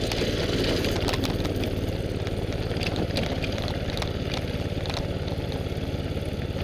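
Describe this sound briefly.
Mini bike's small engine running under way.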